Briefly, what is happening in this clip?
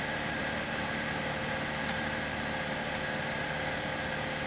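Cessna 152's four-cylinder Lycoming engine and propeller droning steadily at constant power, heard from inside the cabin.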